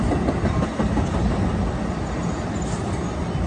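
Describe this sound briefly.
Amtrak Pacific Surfliner bilevel passenger cars rolling past.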